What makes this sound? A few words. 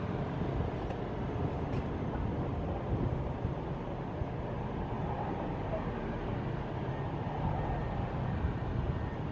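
helicopter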